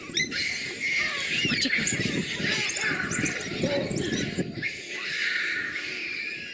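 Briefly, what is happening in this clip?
A pack of excited African wild dogs twittering and squealing in a dense high-pitched chorus, mixed with the screams of baboons trapped in a tree.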